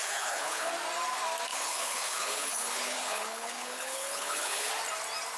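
Motor vehicle engines on a street, several at once, their pitch rising slowly as they accelerate and pass.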